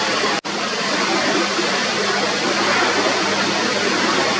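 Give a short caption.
Steady rushing of flowing river water.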